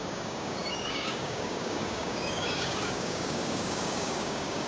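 Steady rushing outdoor noise, even and unbroken, with a few faint high chirps about a second in and again near three seconds.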